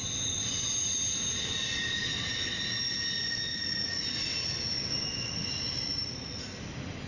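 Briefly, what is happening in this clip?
Freight train wheels squealing as CSX intermodal container cars round a curve out of a wye. Several high squeals hold and change pitch over the steady rumble of the cars rolling by.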